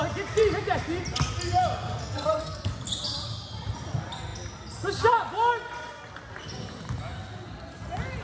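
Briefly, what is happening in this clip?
A basketball dribbled and bouncing on a hardwood gym floor, with players' voices calling out over it, echoing in a large gymnasium.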